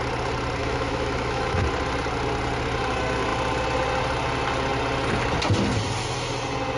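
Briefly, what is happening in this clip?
Iveco side-loader garbage truck's engine idling steadily. A few short knocks and clunks stand out over it.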